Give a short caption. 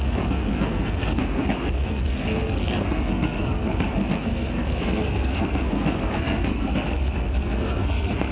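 Osaka Metro Midosuji Line 21 series electric train running in alongside the platform at close range, its wheels and motors rumbling steadily on the rails.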